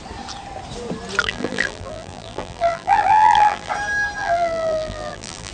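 A rooster crowing once, a long call beginning about two and a half seconds in that slides down in pitch at its end, with a few faint knocks before it.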